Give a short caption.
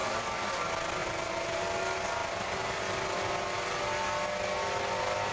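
Spec Miata's four-cylinder engine running hard at racing revs, heard from inside the car over road and wind noise.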